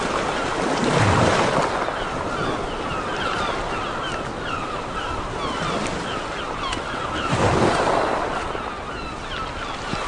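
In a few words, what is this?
waves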